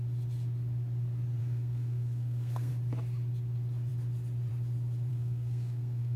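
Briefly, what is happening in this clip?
Steady low hum.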